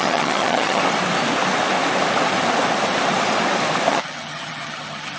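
A rocky forest stream rushing steadily over stones. The rush cuts off abruptly about four seconds in, leaving a quieter forest hiss.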